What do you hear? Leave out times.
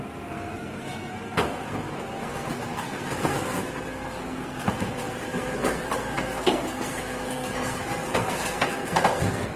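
Volvo FE 300 rear-loader recycling truck's hydraulic bin lifter and compactor running.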